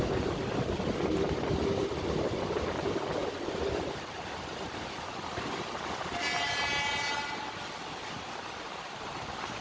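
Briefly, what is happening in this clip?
Mumbai suburban local train running, heard from aboard, with steady rolling noise.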